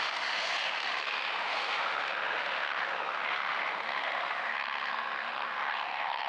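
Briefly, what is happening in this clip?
Single-engine piston propeller aircraft running at high power, loud and steady with a low engine drone.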